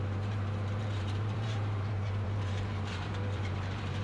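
Big Ford farm tractor's diesel engine running steadily under load while pulling a tillage implement through the soil, a constant low drone with irregular light rattles over it.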